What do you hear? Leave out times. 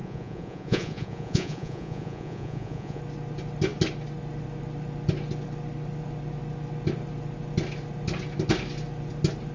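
Loose popcorn kernels popping in a paper-plate-covered bowl inside a running 1100-watt microwave oven, over the oven's steady hum.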